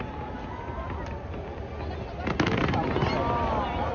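Fireworks going off, a continuous crackling with bangs, over the chatter and calls of a crowd. A louder cluster of bangs comes about two and a half seconds in.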